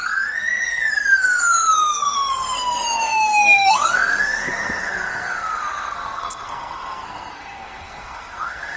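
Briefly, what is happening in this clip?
Police car siren wailing.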